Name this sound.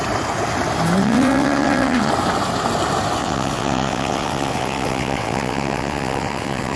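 floodwater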